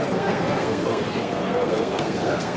Noailles, Marseille, Frankreich - Marseille, Rue de Feuillants - Improvised street market
Marseille, Rue de Feuillants - Improvised street market.
[Hi-MD-recorder Sony MZ-NH900, Beyerdynamic MCE 82]